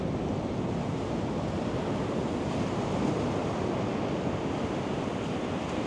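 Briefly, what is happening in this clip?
Ocean surf breaking and washing up a sandy beach.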